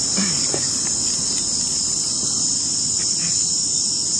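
Chorus of night insects, a steady high-pitched trill.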